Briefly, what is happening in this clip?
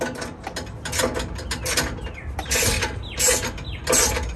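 Ratchet wrench with a deep socket clicking in quick runs as the mounting bolts are tightened.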